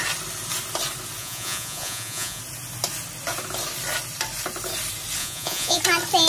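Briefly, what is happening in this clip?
Chopped vegetables frying in oil in a clay kadhai, sizzling steadily, while a steel ladle stirs and scrapes them against the clay in short irregular strokes.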